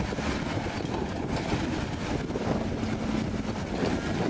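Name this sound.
Jeep engine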